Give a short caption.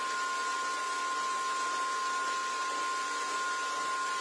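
Pressure washer spraying a jet of water onto a rug.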